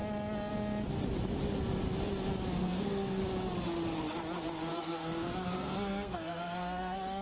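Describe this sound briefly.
Shifter kart's two-stroke engine at racing speed, heard from onboard. Its pitch sags.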